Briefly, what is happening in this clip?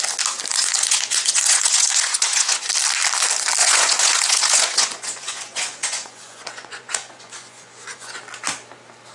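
A foil hockey card pack being torn open.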